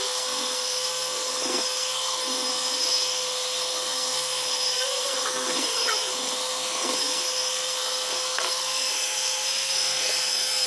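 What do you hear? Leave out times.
Hamilton Beach electric hand mixer running steadily at medium speed, its beaters whirring through cake batter with a steady motor whine.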